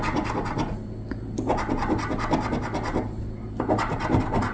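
A coin scraping the scratch-off coating from a lottery ticket in rapid strokes, in three spells separated by brief pauses.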